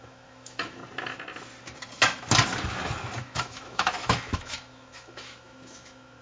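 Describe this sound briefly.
Scattered clicks, knocks and a scraping rattle of plastic parts and a screwdriver as the cassette mechanism of a Sony TC-WE435 double cassette deck is worked loose, over a faint steady hum.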